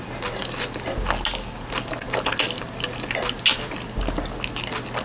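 Close-up eating sounds of a mouthful of spaghetti being chewed: wet mouth noises with three sharp smacks about a second apart.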